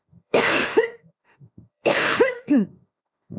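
A person coughing twice, about a second and a half apart. Each cough is loud and harsh and ends in a short voiced catch.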